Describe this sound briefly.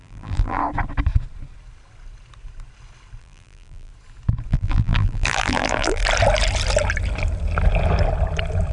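River water gurgling and splashing around a GoPro camera dipped into a shallow, fast-flowing stream.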